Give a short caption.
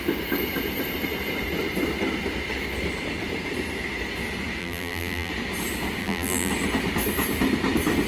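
Freight train of grain wagons hauled by a Class 193 Vectron electric locomotive passing close by. It grows steadily louder as it comes near, and wheels clatter rhythmically over the rail joints as the wagons roll past.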